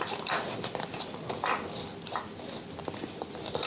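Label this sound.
wire handling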